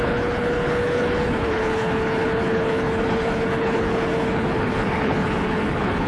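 Inline-four supersport motorcycle engine held at a steady high-pitched note at speed, dipping slightly in pitch about one and a half seconds in and fading near the end, under heavy wind noise.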